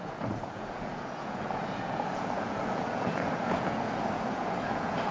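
Audi Q7 e-tron plug-in hybrid SUV driving past on a paved street: a rush of tyre and road noise that swells over the first few seconds and then holds, with scattered light clicks.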